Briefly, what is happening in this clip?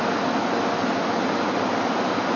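Shinkansen bullet train passing through the station at speed without stopping.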